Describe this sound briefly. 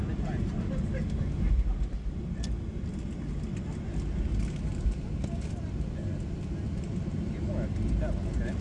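Steady low rumble inside the cabin of a Boeing 737-700 as it taxis onto the runway, its CFM56-7B turbofan engines at taxi power.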